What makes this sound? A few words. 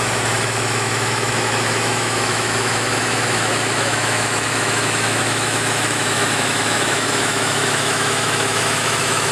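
tractor engine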